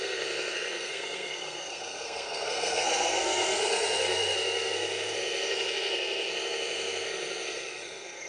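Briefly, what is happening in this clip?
Whine from a radio-controlled construction model's electric drive motor and gearing as the model drives over sand. The whine is steady.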